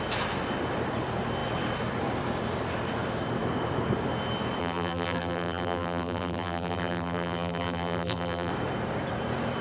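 Steady outdoor rumble and hiss with a low hum underneath, a faint high steady tone, and a few light clicks.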